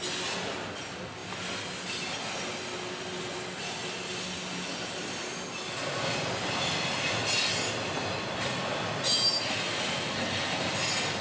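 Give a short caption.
Double-stack intermodal container freight train rolling past: a steady rumble of steel wheels on rail.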